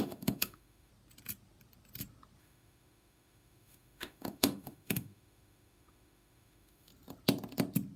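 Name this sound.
utility knife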